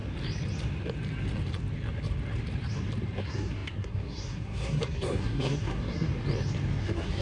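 Close crunchy chewing of shredded green papaya salad, with short clicks of biting. Above it a short, high, rising chirp repeats about twice a second, over a steady low rumble.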